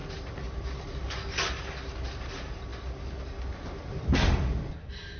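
A low steady rumble with a sharp knock about one and a half seconds in. Then, near the end, one loud bang as a metal locker door is pulled shut.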